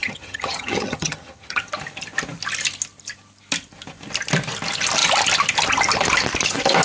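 Water in a filled sink sloshing and splashing as a smartphone is pushed around underwater by hand. The sound is irregular, breaks off briefly a little past two and a half seconds in, and then gets busier.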